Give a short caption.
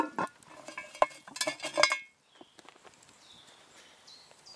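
Food sizzling quietly in a cast-iron Dutch oven.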